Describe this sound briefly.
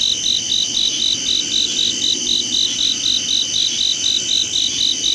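Chorus of night-singing insects.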